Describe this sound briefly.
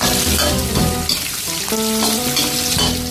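Chopped onion and garlic sizzling in hot oil in an aluminium wok, stirred with a metal ladle that scrapes and clicks against the pan.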